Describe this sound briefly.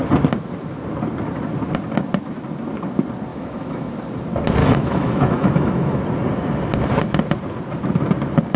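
Aerial firework shells bursting in a continuous barrage.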